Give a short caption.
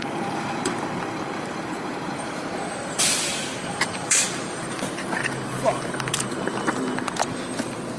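A heavy road vehicle passes.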